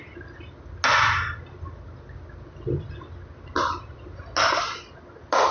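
A metal spoon stirring chopped green vegetables in a steel pot: four short scraping strokes, the first about half a second in and the other three close together near the end.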